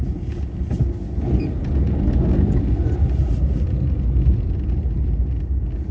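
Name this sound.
car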